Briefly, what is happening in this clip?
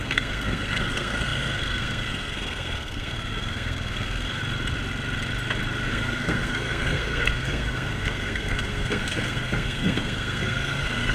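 ATV engine running steadily at low trail speed, with occasional small knocks and rattles over the rough dirt.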